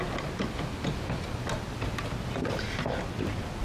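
Irregular clicks and light knocks from a folding solar-panel suitcase's frame as its support arms are unfolded by hand.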